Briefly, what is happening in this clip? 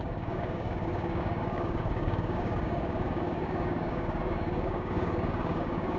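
Small single-cylinder go-kart engine running on the move.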